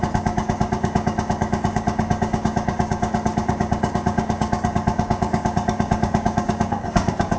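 Ellis 1–3 hp vertical two-stroke stationary engine running steadily, firing with a rapid, even beat.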